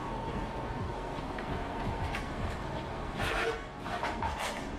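Loaded hand truck rolling across a tiled floor, its wheels rumbling and rattling over the tiles, with a few louder clatters of the load a little past the middle and near the end.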